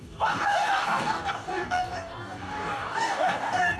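Several young people's voices talking and laughing over one another, starting about half a second in.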